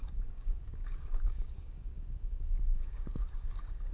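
Wind rumbling on the camera's microphone, with a few faint knocks and handling noise.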